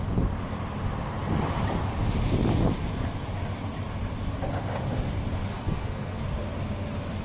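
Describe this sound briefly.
Hydraulic excavator's diesel engine running steadily under load, with scattered knocks and crashes of demolition rubble being broken and dropped.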